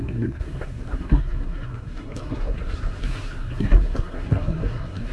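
Ambient sound aboard a small fishing boat on the harbour: a steady low rumble with water noise, and two dull knocks, one about a second in and one about three and a half seconds in.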